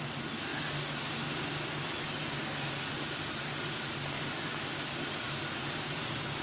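Gram-flour sev strands deep-frying in hot oil: a steady sizzling and bubbling, with a faint low hum beneath it.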